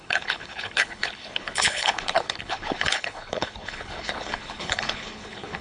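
Handling noise from a handheld camera being carried about: a string of irregular sharp clicks and knocks.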